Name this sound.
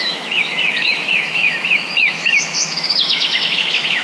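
songbird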